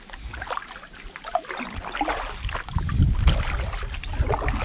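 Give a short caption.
Kayak paddle strokes.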